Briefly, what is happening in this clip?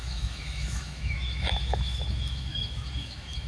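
Outdoor ambience.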